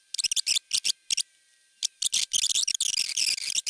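Masking tape being peeled off its roll with a dry crackling rip: several short pulls, then a longer pull of about two seconds starting midway.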